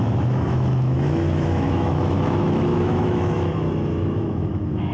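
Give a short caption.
A field of dirt-track stock cars racing, very loud. Their engines rise and fall in pitch again and again as the cars come past, with several overlapping.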